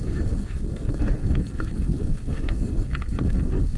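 Wind buffeting the action camera's microphone as a loud, uneven rumble, with scattered sharp clicks and rattles from a paragliding harness's buckles and straps being fastened.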